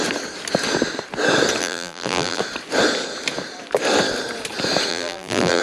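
Footsteps crunching through snow, about one step a second, with small sharp snaps of twigs underfoot.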